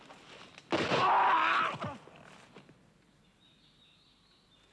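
A flintlock musket shot about a second in, with a man's cry lasting about a second, then quiet woodland background.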